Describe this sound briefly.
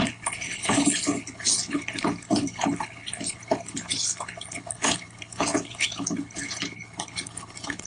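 Eggs frying in a non-stick frying pan: scattered crackles and pops of spitting fat.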